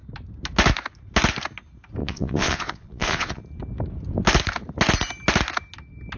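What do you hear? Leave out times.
MP5 submachine gun firing a string of about ten loud shots at irregular intervals. A faint ringing tone lingers after the last shots.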